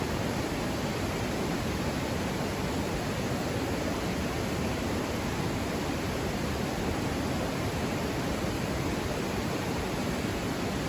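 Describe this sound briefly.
River rapids rushing: water running fast over rocks in a steady, unbroken noise.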